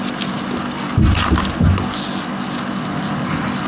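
Low room noise broken, a little over a second in, by a few soft thumps and sharp clicks: handling noise of the hand-held plastic cup of mealworms.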